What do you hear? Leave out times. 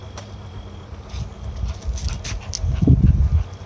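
Small white dog making excited sounds while heading for a car ride, mostly faint.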